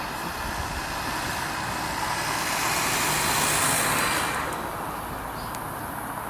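Road traffic: a vehicle passing close by, its tyre and engine noise swelling to a peak about four seconds in and then fading, over a steady background of traffic noise.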